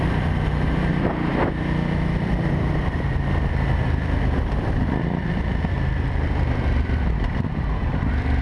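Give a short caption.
Ducati Hypermotard SP 821's L-twin engine breathing through a Termignoni full race exhaust while ridden. The engine pitch drops and climbs again several times as the rider rolls off and gets back on the throttle.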